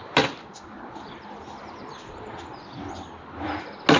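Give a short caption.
Bean bags landing on a wooden cornhole board.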